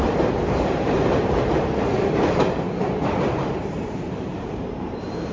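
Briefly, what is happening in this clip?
New York City subway 2 train running past along the platform: loud steady wheel-on-rail and motor noise with squealing wheels.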